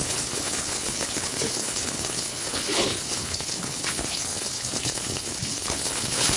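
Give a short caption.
Tempering spices (cumin, mustard seeds, green chilli) sizzling in hot oil in a pan while being stirred.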